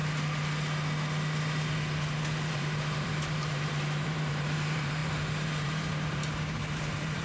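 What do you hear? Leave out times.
A John Deere 8245R tractor's six-cylinder diesel engine running steadily with a constant low hum as it pulls a Grimme Evo 290 twin-row potato harvester, the harvester's machinery running along with it.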